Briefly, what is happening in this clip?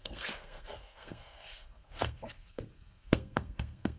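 Thin wooden rolling pin rolling out flatbread dough on a tabletop: repeated rubbing strokes.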